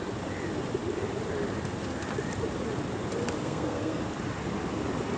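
A large flock of feral rock pigeons cooing, many low coos overlapping one another without a break.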